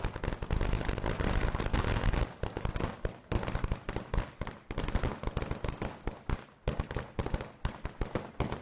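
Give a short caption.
A long string of firecrackers going off on the ground.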